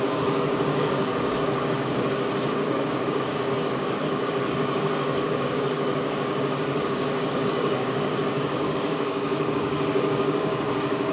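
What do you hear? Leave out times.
CNC turning lathe running steadily, its spindle turning a bar stock part under the tool while flood coolant sprays over the cut. The sound is a steady machine hum of several held tones over a constant hiss.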